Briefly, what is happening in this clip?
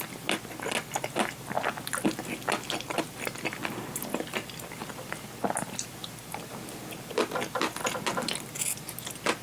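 Close-miked chewing and wet mouth clicks of someone eating curry rice, with a wooden spoon scraping and knocking against the bowl.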